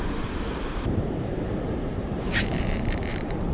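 Wind on the microphone and surf washing against a rock ledge: a steady rumbling noise, with a few faint clicks near the end.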